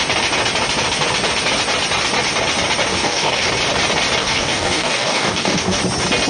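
A street drum band of side drums, bass drums and hand cymbals playing a fast, dense, continuous beat.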